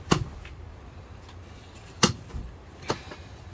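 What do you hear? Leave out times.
Camping gear being handled and put together: about nine sharp clicks and knocks, irregularly spaced.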